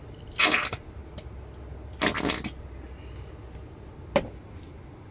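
Plastic squeeze bottle of ketchup squirting sauce onto food: two short spluttering squirts, then a single sharp click about four seconds in.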